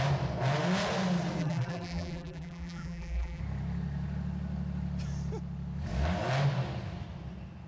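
Turbocharged Toyota 1JZ straight-six in a Mazda RX-8 revved through its exhaust: a few quick rises and falls in engine pitch in the first second and a half and again about six seconds in, idling steadily in between. The exhaust is loud, which the owner finds way too loud for daily driving.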